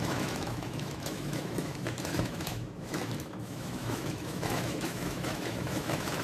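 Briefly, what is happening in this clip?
Paper sandwich wrappers crinkling and rustling as two Subway sandwiches are unwrapped by hand.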